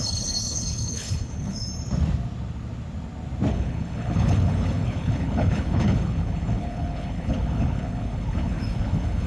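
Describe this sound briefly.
Diesel engine of a Labrie recycling truck running as it creeps along, with repeated metallic clanks and knocks.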